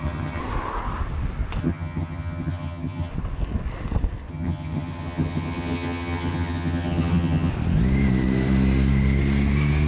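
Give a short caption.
A motor vehicle's engine accelerating.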